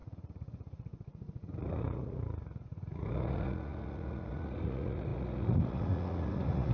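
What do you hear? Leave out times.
Engine of a small road vehicle running at low speed, heard onboard.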